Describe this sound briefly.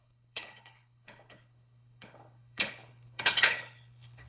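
Steel hand tools (sockets, wrench and ratchet) clinking and clanking against the cast-iron parts of a 1920s Chandler & Price platen press while it is unbolted: irregular sharp metal clinks.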